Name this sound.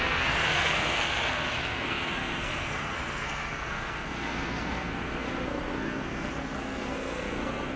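jet airliner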